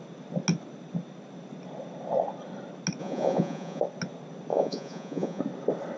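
Hand-tool handling while starting small stator bolts into an outboard powerhead: a few sharp clicks scattered among softer taps and rustles.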